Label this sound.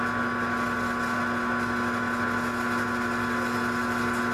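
milling machine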